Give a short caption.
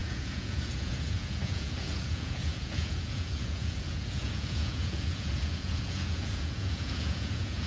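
Steady rumble of a passenger train running along the track, heard from inside the carriage: wheel and rail noise with a low drone, even in level throughout.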